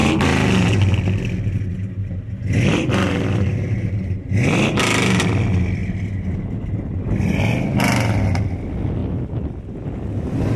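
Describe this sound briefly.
1967 Chevelle SS's 454 cubic-inch big-block V8 revved again and again while parked.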